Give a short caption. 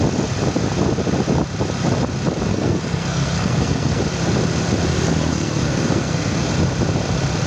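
Motorcycle engine running steadily while riding along a road, with a constant rush of wind and road noise over it.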